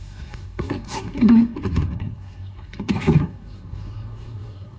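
Squigz silicone suction-cup toy pieces being handled and pressed together, with short knocks and thumps in two clusters, about one and a half seconds in and again about three seconds in.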